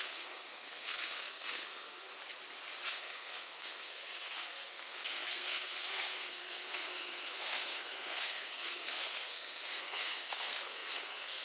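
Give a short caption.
Steady, unbroken high-pitched insect chorus, typical of crickets or cicadas.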